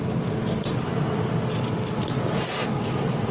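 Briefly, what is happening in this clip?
Scissors cutting into a plush doll's velour fabric: a handful of separate sharp snips spread out.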